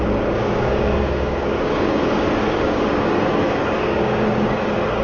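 Off-road vehicle driving on a rocky dirt trail: a steady engine drone with tyre and gravel noise. The deepest part of the engine sound eases about one and a half seconds in.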